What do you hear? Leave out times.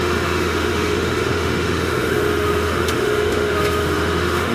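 Mahindra Novo 605 tractor engine running steadily while powering a Bull backhoe loader's hydraulics as it digs and loads soil, its note stepping up and back down several times as the arm takes load.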